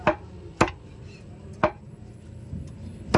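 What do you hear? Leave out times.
Heavy butcher's knife chopping raw broiler chicken on a wooden stump chopping block.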